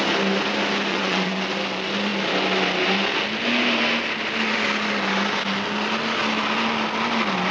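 8,200 lb diesel super stock pulling tractor running flat out under load as it drags the weight sled, a steady engine note over a loud rush of exhaust and turbo noise. The pitch sags slightly about seven seconds in.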